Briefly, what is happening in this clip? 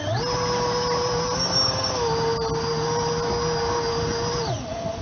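Yamaha WaveRunner personal watercraft's engine and jet pump running with a steady whine.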